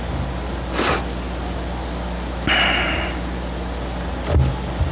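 Pages of a Bible being turned by hand: a few short, soft rustles, with a light thump near the end.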